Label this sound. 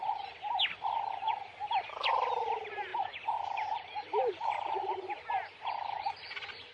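soundtrack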